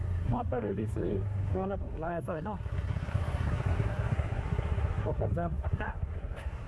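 Motorcycle engine running steadily at low speed through town traffic, with a rushing hiss of wind on the helmet microphone that grows in the second half.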